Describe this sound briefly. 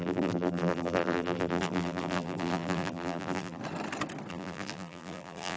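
Plastic wheels of a child's pedal tractor rolling over a gravel path.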